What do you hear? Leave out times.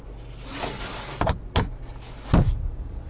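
Car sun visor being handled: several sharp plastic clicks and knocks.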